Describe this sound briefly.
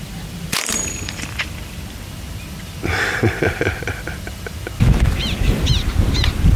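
.22 LR rifle shots at prairie dogs: two sharp cracks.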